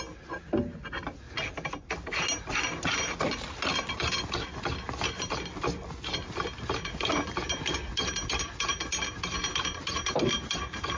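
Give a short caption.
Steel parts of a hydraulic track pin press clinking and rattling as the adapter block, threaded rods and nuts are fitted onto an excavator track link.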